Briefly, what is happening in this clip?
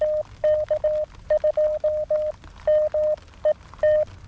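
Morse code (CW) tones from a (tr)uSDX QRP transceiver. First comes a received station sending its call sign, 'de VK2MET', as a beeping tone.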